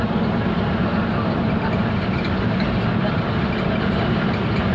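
Cabin noise inside an intercity bus cruising at highway speed: a steady low engine drone with road and wind noise.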